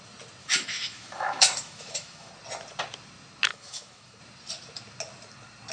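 Scattered faint clicks and light taps, about a dozen at irregular intervals, the loudest a little under one and a half seconds in, over quiet room tone.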